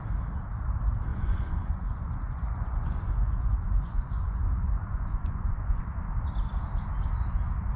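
Small birds chirping, with many short calls sliding quickly downward in pitch, over a steady low background rumble.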